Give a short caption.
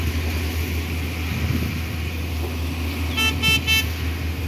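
Steady low rumble throughout.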